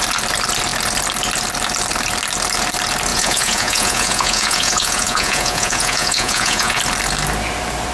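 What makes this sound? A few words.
water splashing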